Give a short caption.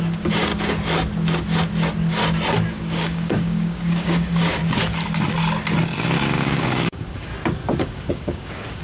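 Sawn wooden boards being handled and laid onto a log frame, rubbing and clattering.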